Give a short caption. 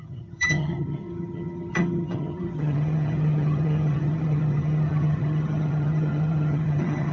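Sharp Carousel microwave oven starting up.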